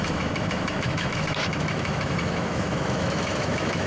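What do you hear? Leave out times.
Cockpit of an Airbus A220 during the landing rollout: a steady rush of engine and runway noise, with a few sharp knocks and clicks from the landing gear rolling over the runway.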